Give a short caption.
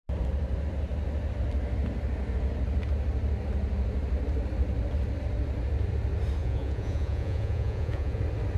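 Strong wind buffeting the phone's microphone, a heavy, unsteady low rumble, with a few faint taps of footsteps on steel ladder steps.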